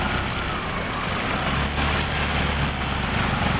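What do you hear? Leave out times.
Small motor scooter engine running under way through shallow floodwater, the front wheel throwing up splashing spray over a steady rush of water noise.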